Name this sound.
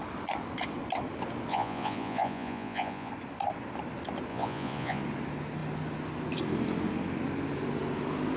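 horse hooves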